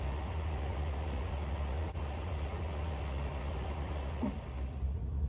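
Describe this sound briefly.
Diesel semi-truck engine idling with a steady low hum, while diesel exhaust fluid is topped up at the fuel island.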